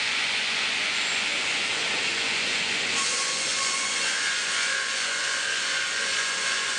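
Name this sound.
circular sawmill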